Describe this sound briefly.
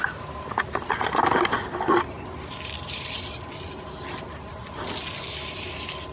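Fly line being stripped in by hand.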